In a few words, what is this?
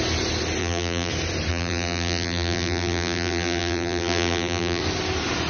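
paint sprayer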